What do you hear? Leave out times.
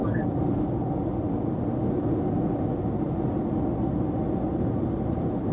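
Steady road and tyre noise heard inside a car cruising at highway speed, a constant low rumble with a faint steady hum.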